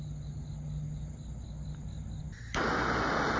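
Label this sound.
tractor engine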